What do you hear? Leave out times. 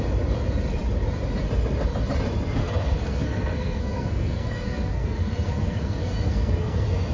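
CSX double-stack container train's well cars rolling past: a steady, loud rumble of steel wheels on rail with a few faint clicks.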